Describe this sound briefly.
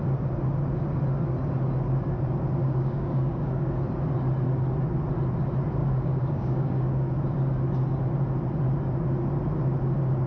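Jet airliner cabin noise in cruise flight: the steady drone of engines and airflow, a strong low hum under a broad even rush that never changes.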